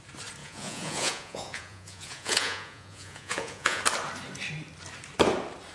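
Handling noise from curved wooden laminations and cellophane film: a run of irregular scrapes and crinkles, with a sharper knock-like scrape near the end.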